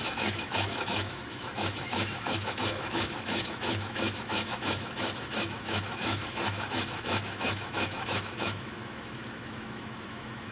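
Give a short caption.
Vegetables being shredded by hand on a stainless steel box grater.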